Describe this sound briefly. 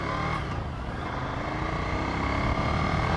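Ducati Scrambler Cafe Racer's air-cooled 803 cc L-twin running under way. It rises in pitch as the bike accelerates.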